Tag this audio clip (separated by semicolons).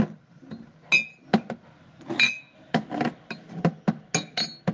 crystal; glass; glasses; kitchen